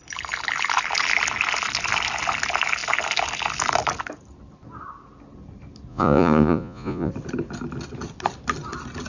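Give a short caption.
Small wire whisk beating raw eggs and sugar in a glass bowl: rapid clinking of the wires against the glass with a wet, sloshing liquid sound.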